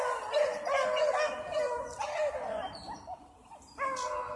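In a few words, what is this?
dog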